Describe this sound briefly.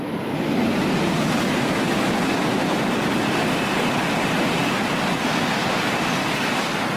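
Coupled E5 and E6 series Shinkansen passing through the station at speed without stopping.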